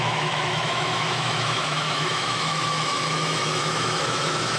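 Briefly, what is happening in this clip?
Clausing horizontal milling machine running on its electric motor: a steady hum under a whine from the variable-speed pulley drive that climbs slowly in pitch as the speed-control handwheel is turned.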